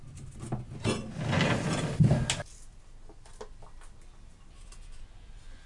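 Stainless steel exhaust pipe sections being handled and fitted together: light metallic clinks and knocks, with a stretch of rubbing and scraping that ends in a sharper knock about two seconds in.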